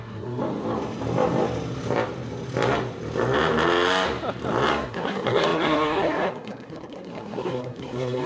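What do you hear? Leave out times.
Modified 1968 Ford Escort Mk1 hill-climb car's engine revving loudly as it drives off, the pitch rising and falling in repeated blips.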